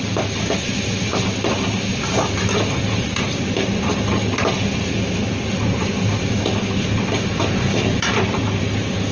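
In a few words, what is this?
frying onions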